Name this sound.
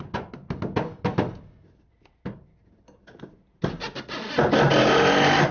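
power drill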